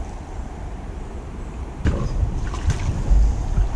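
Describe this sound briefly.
Shallow river water splashing and sloshing as a small Coosa bass is let go back into the water.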